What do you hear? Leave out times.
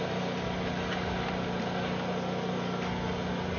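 A small engine running steadily, its even hum under a dense, noisy rattle.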